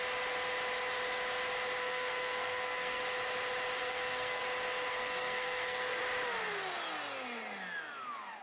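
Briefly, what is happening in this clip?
Bench belt sander running loud and steady.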